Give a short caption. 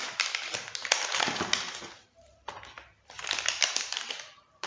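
Plastic and foil anti-static component bags crinkling as they are handled, in about four bursts of crackly rustling with short pauses between.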